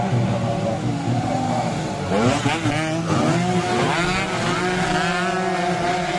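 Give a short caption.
Two-stroke 116 cc road-race motorcycles passing one after another at high revs, their engine pitch climbing through the gears and dropping away as each goes by, often several at once.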